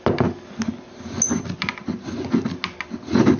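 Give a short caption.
Rotary pipe cutter being turned around 1¼-inch PVC pipe, its cutting wheel scraping into the plastic in irregular strokes with sharp clicks.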